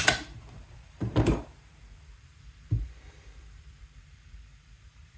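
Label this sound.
wood handling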